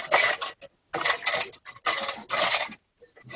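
Hands kneading a flour-and-water dough in a stainless steel bowl: about four rubbing, scraping strokes against the bowl with short pauses between.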